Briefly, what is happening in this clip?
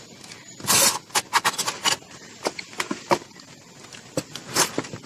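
Dry coconut-husk pieces (coir) rustling and scraping as they are handled from a plastic tub and laid into a polystyrene foam box.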